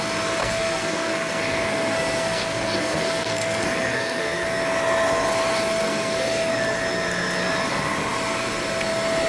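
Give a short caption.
Bissell MultiClean upright vacuum running steadily with a constant motor whine as it is pushed back and forth over carpet and a rug. A few sharp clicks and crunches come through as it picks up debris.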